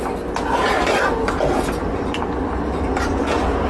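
A spoon stirring thick soup in a large metal pot, scraping through the soup and knocking against the pot a few times in the first half.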